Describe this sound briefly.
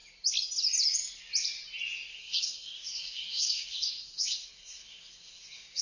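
Woodland birds singing in a continuous chorus.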